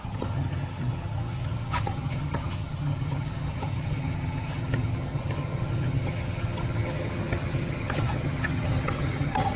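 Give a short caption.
Pickleball paddles striking the plastic ball during a doubles rally: sharp pocks at irregular intervals, over a steady low rumble.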